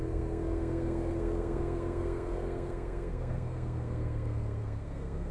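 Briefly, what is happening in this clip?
Suzuki Gladius 400's V-twin engine running at a steady cruise, heard from on board the motorcycle with wind rush on the microphone.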